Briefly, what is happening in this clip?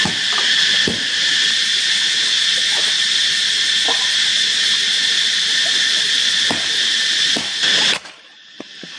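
A steady, high insect chorus buzzing in the forest.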